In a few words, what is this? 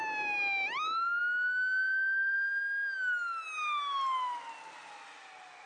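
siren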